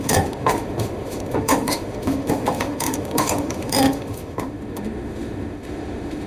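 A metal spoon clinking and scraping against a glass bowl while tossing crispy fried catfish salad: a string of sharp clinks that stops about four and a half seconds in.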